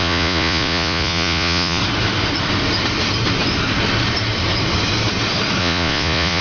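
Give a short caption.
Double-stack intermodal freight train cars rolling past: steady noise of steel wheels on the rails with a constant low rumble underneath.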